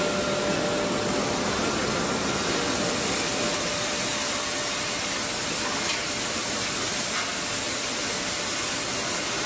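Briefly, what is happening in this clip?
Steady rushing noise of running flour mill machinery, fans and blowers with their motors.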